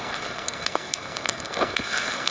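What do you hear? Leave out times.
Small campfire of dry grass tinder and thin twigs catching and burning, with frequent sharp, irregular crackles and pops.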